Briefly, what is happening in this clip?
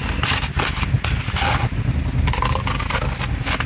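Scissors snipping through book-page paper, trimming it around a cardboard heart: faint, irregular snips.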